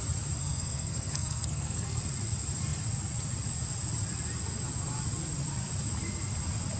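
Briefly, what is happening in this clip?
Insects droning steadily on one high, unbroken pitch, over a low rumbling noise.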